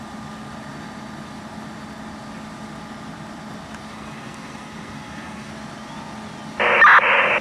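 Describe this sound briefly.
Fire apparatus engine running steadily.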